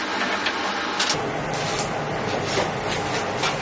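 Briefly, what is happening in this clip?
Scattered light clicks and taps of small hardware and parts being handled on a workbench, over a steady low room hum.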